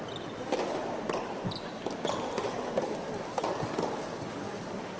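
Soft tennis rally: the soft rubber ball is struck back and forth by rackets and bounces on the hard court, giving a string of sharp knocks spaced roughly half a second to a second apart, over a constant hall murmur.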